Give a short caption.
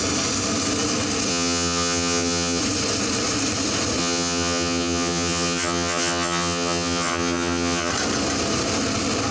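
Komatsu PC200 hydraulic excavator running steadily as it digs, its engine hum constant, with a few scattered knocks and clanks from the bucket working in dirt and stones.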